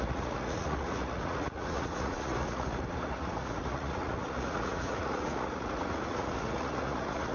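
Motorcycle engine running steadily on the move, with wind rushing over the microphone and tyres rolling on a gravel road.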